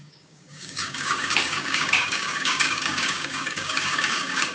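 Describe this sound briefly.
A steel ladle stirring and scraping against a metal saucepan of liquid, working sugar into it, in two spells.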